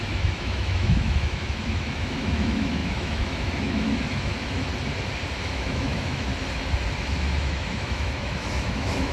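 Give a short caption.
Jet engines of a Boeing 737-700 airliner passing overhead on approach, a steady broad rumble.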